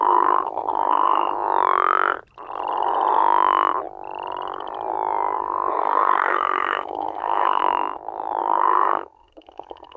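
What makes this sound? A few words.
frog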